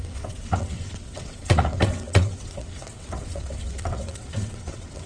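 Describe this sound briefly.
Vegetables (mushrooms, broccoli and wilted spinach) sizzling in a hot wok while being tossed with silicone-tipped tongs. Irregular scrapes and knocks of the tongs against the pan run through it.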